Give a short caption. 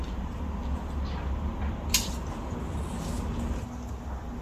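Hand pruning shears snipping through an olive twig.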